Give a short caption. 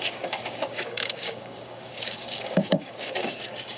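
Hand ratchet clicking in quick runs, with short pauses, as the power steering pump's mounting bolts are tightened.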